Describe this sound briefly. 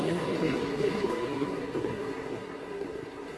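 MEDHA three-phase electric multiple unit local train running past.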